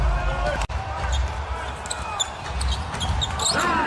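Basketball game sounds on a hardwood court: a ball bouncing and short high squeaks of players' sneakers, over faint voices.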